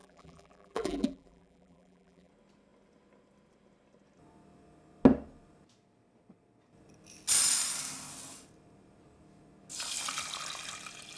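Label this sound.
pouring water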